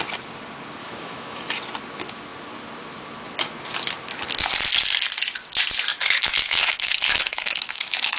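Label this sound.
card pack wrapper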